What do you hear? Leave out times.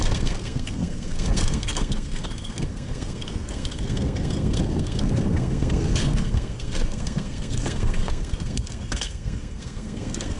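Mountain bike riding along a dirt trail: tyres rolling and the bike's chain and parts rattling, with several louder jolts over bumps.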